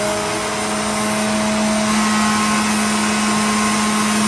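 Hamilton Beach centrifugal juicer running on its high setting while fruit is pressed down the feed chute and juiced: a steady motor hum and whine, with the pitch of the whine shifting about two seconds in.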